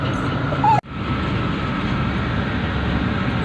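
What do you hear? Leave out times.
Poodles whining in short, rising and falling cries, left behind by their owner.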